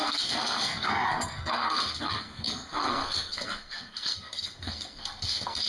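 Two puppies play-fighting over a ball, giving a string of short, rough vocal bursts about once every half second to second.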